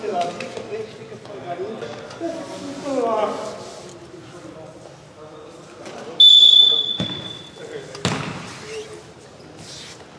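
Referee's whistle, one steady high blast of about a second, signalling the kick-off restart of a futsal match, followed about two seconds later by a sharp thud of the ball being struck. Players' shouted voices come before the whistle.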